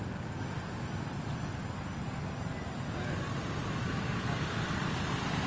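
Steady low rumble of background road traffic, growing a little louder near the end.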